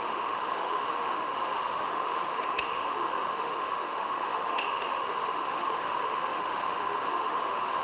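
Steady hiss from a Roundhouse 'Tom Rolt' live-steam garden-railway locomotive standing in steam, with two brief clicks about two seconds apart near the middle.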